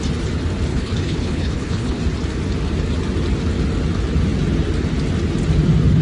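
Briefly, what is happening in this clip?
Heavy rain pouring steadily during a thunderstorm.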